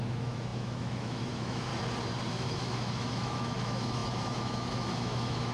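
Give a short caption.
Jet engines of an Airbus A320neo idling as it taxis in.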